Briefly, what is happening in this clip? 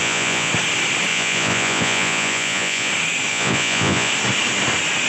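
Angle grinder cutting a groove into a brick wall for conduit: a steady, loud grinding rush with a high whine from the spinning disc.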